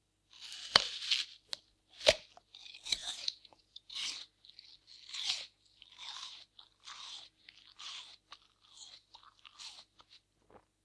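A person biting into a crisp, fresh apple and chewing it. There are two sharp, loud bites about a half and two seconds in, followed by a steady run of crunching chews, roughly one every three quarters of a second, growing softer near the end.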